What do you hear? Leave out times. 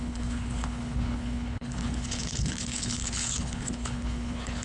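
Black peel-off face mask being pulled off the skin.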